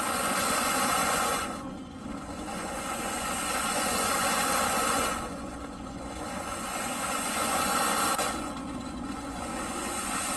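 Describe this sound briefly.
Eureka PowerSpeed vacuum cleaner motor running loud.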